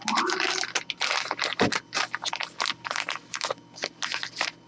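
Small clear plastic bag crinkling as it is handled, a quick string of sharp rustles.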